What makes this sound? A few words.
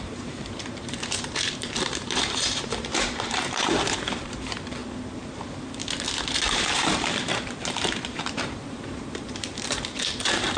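card pack wrapper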